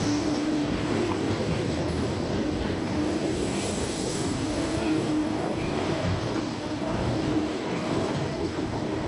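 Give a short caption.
Freight train of autorack cars rolling past at close range: a steady rumble of steel wheels on rail.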